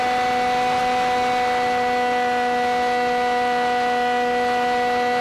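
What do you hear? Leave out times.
Multiplex Shark RC airplane's motor and propeller heard from the onboard camera, a loud, steady whine of several held tones at near-constant pitch through a banking turn.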